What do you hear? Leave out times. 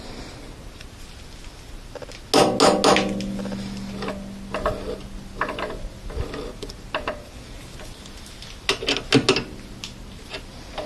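Metal clicks and knocks from a mini metal lathe's chuck and chuck key being handled.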